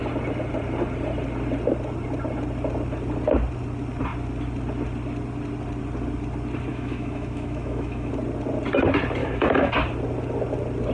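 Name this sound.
kitchen appliance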